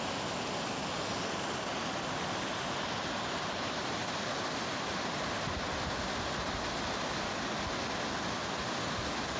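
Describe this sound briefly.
Steady rush of a mountain river and waterfall flowing below, an even hiss from low to high with no break.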